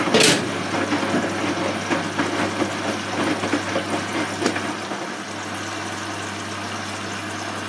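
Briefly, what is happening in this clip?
Hotpoint front-loading washing machine tumbling wet laundry through water in the drum: steady sloshing over a low motor hum, with a few sharp knocks.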